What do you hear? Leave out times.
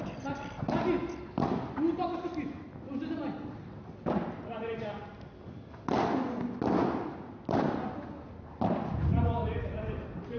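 Padel rally.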